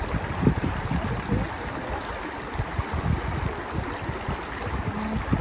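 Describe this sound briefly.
Steady rush of flowing water, with irregular low thumps.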